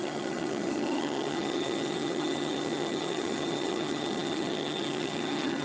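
CNC lathe turning solid brass bar stock: a steady machine whir with a low hum, and a high whine that rises about half a second in and then holds.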